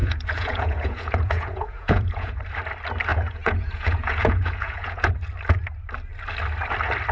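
Water splashing and slapping against the nose of a stand-up paddleboard as it is paddled, heard from a camera on the board, with paddle strokes in the water, scattered sharp knocks and a continuous low rumble.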